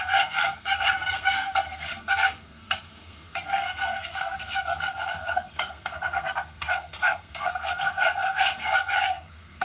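Metal spoon scraping and stirring around a non-stick frying pan as margarine melts, in repeated strokes with a brief pause about three seconds in and another near the end, and a few sharp clicks of the spoon against the pan.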